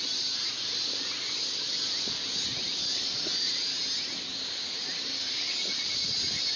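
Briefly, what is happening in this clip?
A steady, high-pitched insect chorus shrilling without a break.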